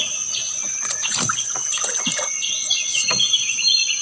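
Light splashes and knocks as a scoop net is worked in the water beside a small boat, over a steady high insect drone and repeated bird chirps.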